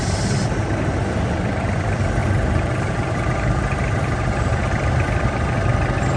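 Vehicle engine idling steadily with the air-conditioning compressor engaged, running for a test of how much pressure the compressor can still pump.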